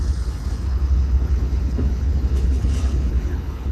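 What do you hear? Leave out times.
Amtrak Superliner passenger cars of the California Zephyr rolling slowly past along the station track, a steady low rumble with a few faint clicks.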